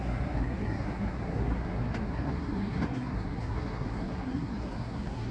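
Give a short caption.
Steady low rumbling outdoor city background noise.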